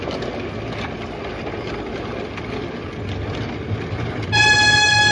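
OO gauge model train running on its track: a steady whirr with faint clicks from the wheels. About four and a half seconds in, a train whistle blows: one steady note, then a fuller chord for about a second.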